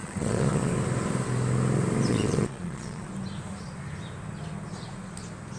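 An engine's hum swells loud for about two seconds and then cuts off abruptly, over a steady low drone, with brief faint bird chirps high above it.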